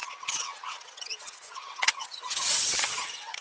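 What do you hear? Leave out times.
Cordless drill/driver running in short spurts as it drives screws through white metal folding brackets into plywood, with knocks from the board being handled. Many short, high-pitched squeaks and chirps run throughout.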